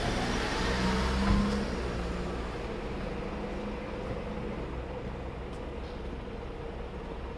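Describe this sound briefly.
Street traffic with a motor vehicle's engine running nearby.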